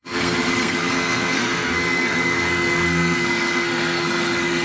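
Benchtop table saw running at full speed, a loud steady motor noise with a high whine, as it cuts a thin Kydex plastic sheet. It starts suddenly just after the start.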